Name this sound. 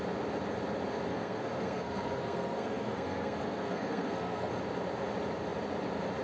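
engine room machinery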